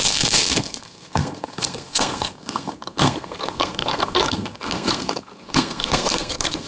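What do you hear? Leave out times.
Plastic shrink wrap being torn and crinkled off a Pokémon card booster box, in irregular crackling bursts with sharp clicks.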